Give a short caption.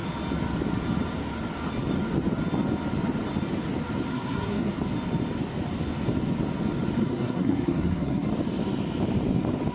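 Cat hydraulic excavator's diesel engine running steadily under load as it digs in the riverbed.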